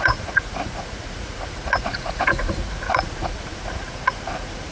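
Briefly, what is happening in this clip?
Light, sharp clicks and taps, about a dozen at uneven intervals, from the kayak and its fishing tackle while a fish is being played on a bent rod.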